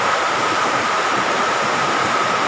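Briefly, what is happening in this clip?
Steady background hiss with a faint, constant high whine running through it.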